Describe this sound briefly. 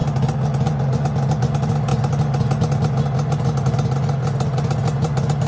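Suzuki GT750's water-cooled two-stroke three-cylinder engine idling steadily through its exhaust, with an even, rapid pulse.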